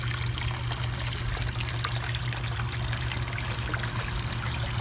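Water trickling and pouring steadily into a garden pond, with a low steady hum underneath.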